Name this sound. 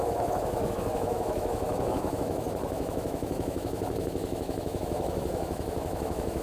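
helicopter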